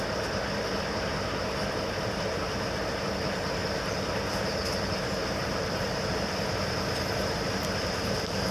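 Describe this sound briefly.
A vehicle travelling at a constant speed: an even engine drone under a steady rushing noise, with no change in pitch.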